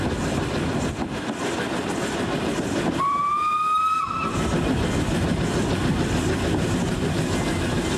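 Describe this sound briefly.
Narrow-gauge steam train running along the track, a loud steady running noise with wheel clatter.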